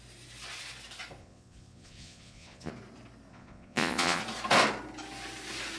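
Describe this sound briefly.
Metal baking sheets clattering and scraping on wire oven racks as they are slid into an oven, with the oven door handled. The clatter comes in several separate bursts.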